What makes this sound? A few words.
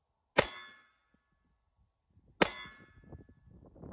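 pistol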